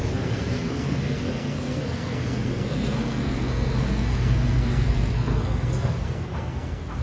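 City street traffic: a steady vehicle engine hum over road noise, easing off near the end.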